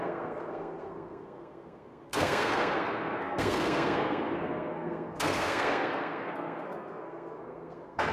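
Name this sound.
pistol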